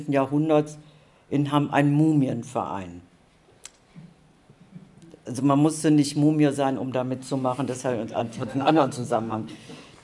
Conference Room, Technisches Rathaus, Townhall, Hamm, Germany - colonial traces in Hamm the mummy club
Der Sitzungssaal im Technischen Rathaus ist nach Corona-Standarts voll besetzt. Die Museumsarchivarin, Maria Perrefort, hat die Geschichte des Hammer Mumienvereins recherchiert und berichtet mit einigen eindruecklichen Zitaten aus der Zeit. Es geht um Spuren des Kolonialismus in Hamm. In der allerersten Veranstaltung dieser Art werden einige solcher Spuren zusammengetragen, gesichert, diskutiert. Was koennten weitere Schritte in dieser Spurensuche und Aufarbeitung sein?
The boardroom in the Technical Town Hall is full to Corona Law standards. Museum archivist, Maria Perrefort, has researched the history of the Mummy Society in Hamm and reports back with some thought-provoking quotes from the time. The evening's topic is traces of colonialism in Hamm. In the very first event of this kind, some such traces are collected, secured, discussed. What could be further steps in this search for traces and reappraisal?
For info to the event, see also